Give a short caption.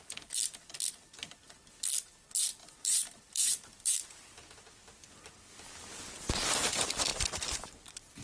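Hand socket ratchet clicking in two runs of quick strokes as small bolts holding a blanking plate to the aluminium inlet manifold are undone.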